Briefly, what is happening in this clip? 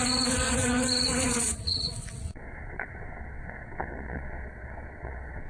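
Honeybees buzzing at a flower.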